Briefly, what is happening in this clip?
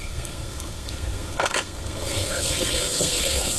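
Hands rubbing and squeezing a wet raw whole chicken in a bowl, giving wet squishing, with two sharp smacks.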